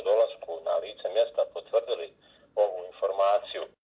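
A man speaking Bosnian over a telephone line: thin, narrow-band voice with no highs above the phone band. The speech cuts off suddenly at the end.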